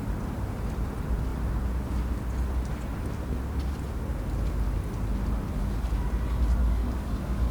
cold and stormy sunday, dry leaves of a bush rustling in the wind
the city, the country & me: march 17, 2013
Berlin, Germany, 17 March, 17:43